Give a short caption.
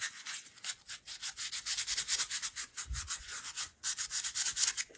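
800-grit wet/dry sandpaper rubbed by hand over an old Rapala fishing lure in quick back-and-forth strokes, scuffing the old finish to rough it up for paint.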